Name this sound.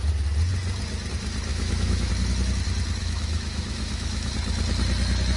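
car engine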